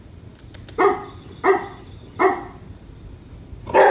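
Bernese mountain dog puppy giving three short barks, evenly spaced, with a louder bark starting right at the end.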